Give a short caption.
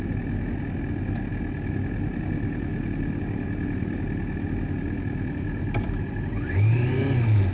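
Yamaha sport motorcycle engine idling steadily.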